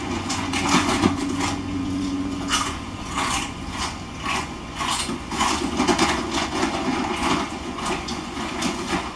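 A crinkly bag of Dipsy Doodles corn chips crackling in irregular bursts as it is handled and reached into, with crunching of the chips being eaten near the end.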